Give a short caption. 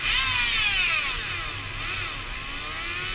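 Electric drill whining as it bores a hole in the van's body for the back camera's screws, its pitch rising and falling as the trigger is eased and squeezed.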